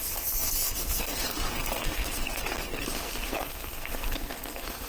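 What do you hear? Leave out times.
Bicycle rolling over rough ground: irregular clicks and rattles over a steady rush of noise.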